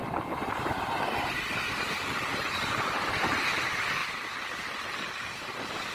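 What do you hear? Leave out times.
Indian Railways passenger train of ICF coaches passing at speed: a continuous rumble and rush of wheels on rail, with a fine rattle of the coach wheels over the track.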